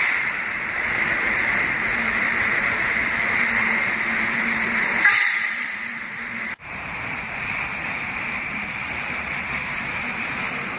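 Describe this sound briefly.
R160 subway train running through an underground station: a steady rumble and hiss of wheels on rail.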